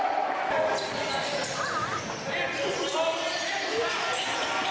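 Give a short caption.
Live game sound from an indoor basketball court: the ball bouncing on the hardwood, with players and onlookers calling out. The big gym makes it all echo.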